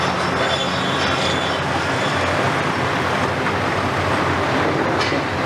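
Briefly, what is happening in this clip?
Diesel engines of demolition excavators and passing lorries running steadily, with high metallic squealing on and off.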